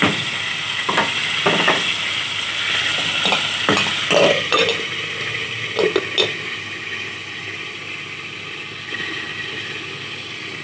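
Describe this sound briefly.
Chicken pieces sizzling in hot oil in a non-stick karahi, with a wooden spatula knocking and scraping against the pan as they are stirred.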